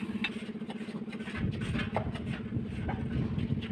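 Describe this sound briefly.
An engine running steadily at idle, a constant low hum.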